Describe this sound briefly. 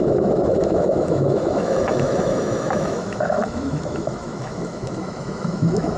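Scuba diver breathing through a regulator underwater.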